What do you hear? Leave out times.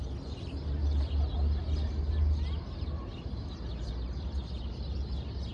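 Outdoor city-park ambience.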